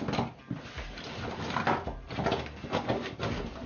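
Hands rummaging inside a large fabric kit bag full of diving gear: irregular rustling and scraping of the bag's material, with light knocks of items shifting inside.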